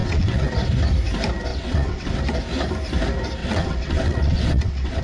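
Homemade alpha Stirling engine generator running slowly and winding down as its wood fire dies out. Its pistons, rocker linkage and flywheel make a rhythmic mechanical clatter, about two knocks a second, over a low rumble.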